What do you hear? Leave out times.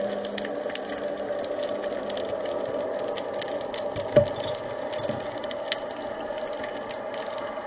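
Underwater sound picked up through a waterproof camera housing.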